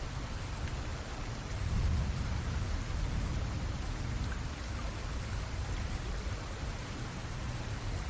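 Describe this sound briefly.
Steady rain pattering on open water, a dense even hiss of drops.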